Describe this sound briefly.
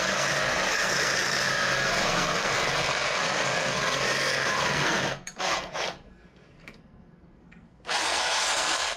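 Cordless reciprocating saw cutting into a steel pedal bush clamped in a vise, slotting it to free it from the shaft.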